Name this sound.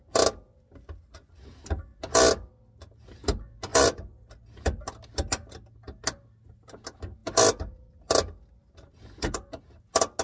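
parking brake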